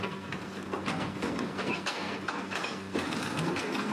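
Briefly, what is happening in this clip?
Rear-load garbage truck's diesel engine held at raised revs to drive the container-lift hydraulics, with metal clanks and bangs from the steel commercial container.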